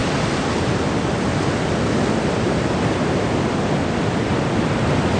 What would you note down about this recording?
This is a recording of Chaihuín beach. I used Sennheiser MS microphones (MKH8050 MKH30) and a Sound Devices 633.